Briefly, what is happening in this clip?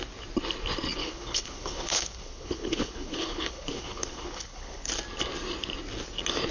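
Crisp rolled wafer sticks (Superstix) being bitten and chewed close to the microphone: steady crunching and chewing, with a few sharper crunches.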